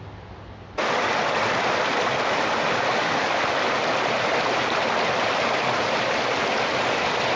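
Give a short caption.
Small stream of water cascading over rocks.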